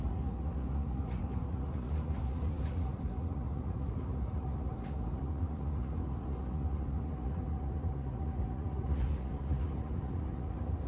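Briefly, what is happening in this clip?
Route bus driving, heard from inside the passenger cabin: a steady low engine drone with road noise.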